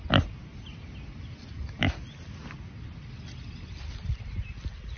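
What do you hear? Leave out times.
A pig rooting in dry leaves and sticks, with about five sharp clicks or knocks scattered through.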